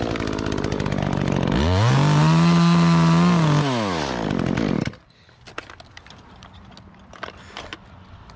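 Chainsaw running, revved up to full speed about one and a half seconds in, held there, then let back down and shut off about four and a half seconds in. A few light clicks and knocks follow.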